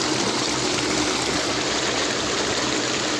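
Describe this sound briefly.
Water rushing steadily out of a concrete outlet into a river, churning where it meets the river.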